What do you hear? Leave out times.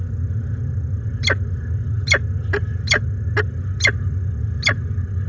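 Peregrine falcons calling at the nest.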